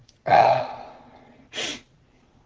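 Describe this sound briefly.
A man sniffing a shaving soap: a long, soft inhale through the nose.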